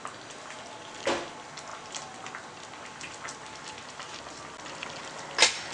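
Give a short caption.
Chicken in coconut-milk gravy simmering in a pan as it comes to the boil, a steady faint bubbling with many small pops.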